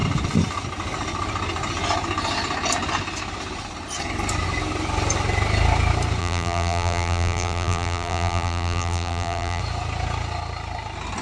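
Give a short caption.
Swaraj 744 FE tractor's three-cylinder diesel engine running under load as it pulls a tine cultivator through dry soil.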